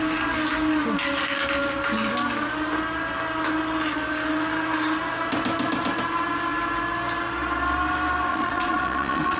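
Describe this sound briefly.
Vertical slow (masticating) juicer running, its motor hum wavering in pitch as it presses carrot pieces, with scattered cracks and crunches as carrots are fed in and crushed.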